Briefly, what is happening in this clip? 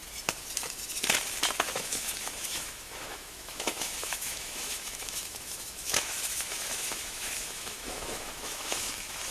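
Hands squeezing and crumbling soft reformed gym chalk and its loose powder, giving irregular crunches and crackles, with a few sharper crunches scattered through.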